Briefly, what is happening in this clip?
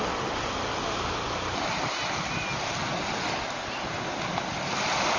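Small sea waves breaking and washing up on a sandy beach: a steady, continuous rush of surf.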